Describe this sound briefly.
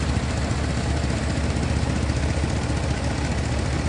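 An engine running steadily at a constant speed, with a deep, even hum.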